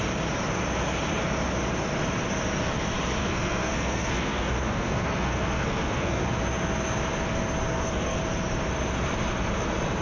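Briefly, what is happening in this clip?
Airbus A350-900 jet airliner at pushback: a steady turbine whine over a constant rumble.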